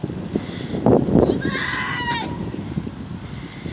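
A distant person yelling: one high, wavering call of under a second about halfway through. Under it are low wind rumble and a few handling bumps on a phone microphone.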